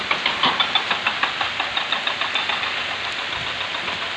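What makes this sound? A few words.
engine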